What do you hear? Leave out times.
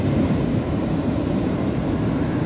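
Large aluminium stockpot of pipi soup boiling hard over a portable gas stove: a steady rushing, bubbling noise.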